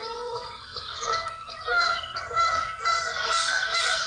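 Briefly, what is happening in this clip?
Many birds calling and chirping together, a dawn chorus.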